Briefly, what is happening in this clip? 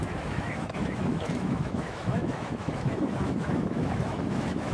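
Wind blowing across the camera's microphone, rumbling in gusts, over a steady rushing noise of wind and waves on open water.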